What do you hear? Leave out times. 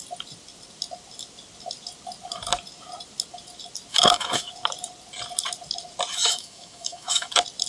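Underwater ambience heard through a camera's sealed dive case: irregular clicks and crackles with a few sharper snaps.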